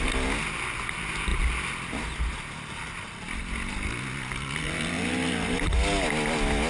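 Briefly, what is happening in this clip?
KTM motocross bike's engine revving up and dropping back again and again as it is ridden hard around a dirt track, with wind buffeting the helmet-mounted microphone.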